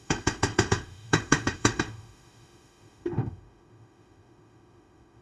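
Spatula knocked rapidly against a frying pan: two quick runs of about five taps each. Then a single clunk about three seconds in as a glass lid is set on the pan.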